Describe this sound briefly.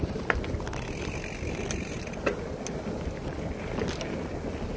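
Bicycle rolling fast over a dirt trail: a steady rumble of the tyre and wind, with scattered sharp clicks and rattles from the bike.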